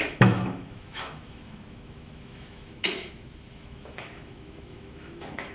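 Wooden door with a metal lever handle being opened: latch and handle clicks, the loudest a knock just under half a second in, then one more sharp click about three seconds later.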